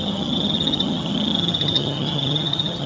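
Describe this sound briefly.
A chorus of frogs trilling.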